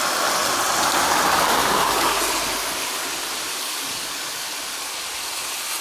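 A car passing on a wet street, its tyres hissing, swelling to a peak about one to two seconds in and fading, over steady wind rushing through tall trees and rain.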